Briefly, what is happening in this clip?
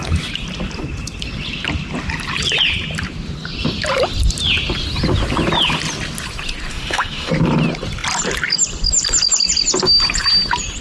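Kayak paddle strokes.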